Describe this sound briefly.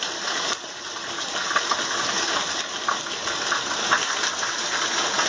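Heavy rain, with water gushing from a roof spout and running off the edge of a clay-tile roof, splashing steadily with many small irregular drips and splats.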